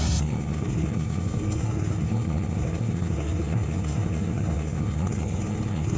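A combustion engine idling steadily with an even low throb.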